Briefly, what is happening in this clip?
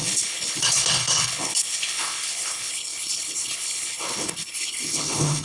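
Kitchen handling sounds: a few short clinks, knocks and rustles from a plastic flour packet and a stainless steel mesh sieve over a glass bowl as flour is poured in for sifting.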